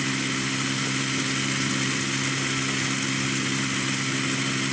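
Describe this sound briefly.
Powered paraglider trike's engine idling steadily at an even pitch.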